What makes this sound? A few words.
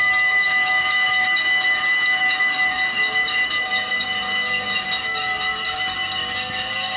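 crossing bell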